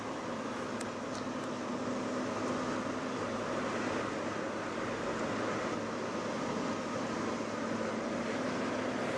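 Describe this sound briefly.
Diesel engine of a Western Star semi tractor idling steadily.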